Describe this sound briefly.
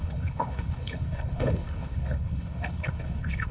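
Close-up chewing and biting of chicken and rice eaten by hand, with many short mouth clicks.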